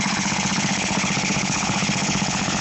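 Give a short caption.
8 hp Briggs & Stratton single-cylinder engine running steady and loud, started cold without choke and running strong.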